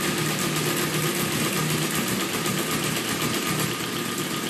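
Friden ACG electromechanical calculator running continuously: its motor and gear mechanism make a steady, fast mechanical clatter. The machine is cycling on and on, just counting, rather than completing a single operation.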